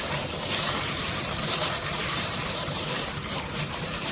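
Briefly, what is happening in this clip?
Clear plastic food glove crinkling and rustling as a hand crumbles and mixes fermented pork sausage in an aluminium pot.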